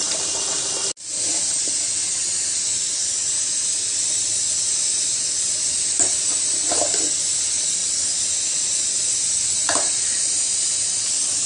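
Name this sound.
boiling curry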